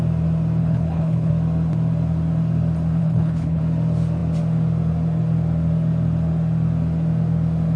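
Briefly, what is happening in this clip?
A steady low machine hum with an even, rapid throb underneath, unchanging in level throughout.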